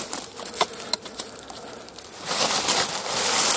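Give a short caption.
Footsteps crunching through dry fallen leaves and pushing through brush, in uneven spells of rustling with quieter stretches between.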